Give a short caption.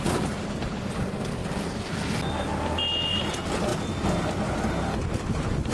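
Motor vehicle running, a steady engine hum with road noise.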